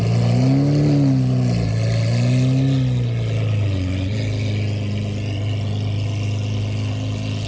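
Lamborghini Aventador's V12 engine running at low revs as the car rolls slowly, with two brief blips of the throttle about a half and two and a half seconds in, each rising and falling in pitch.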